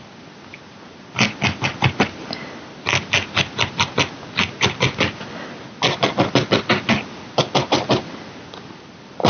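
A felting needle jabbing repeatedly through wool into a foam pad, in quick runs of about six pokes a second with short pauses between the runs.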